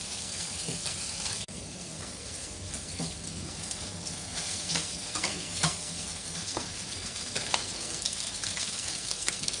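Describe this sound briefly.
Diced chicken and onion sizzling in a nonstick frying pan, stirred with a metal slotted spatula that scrapes and taps against the pan.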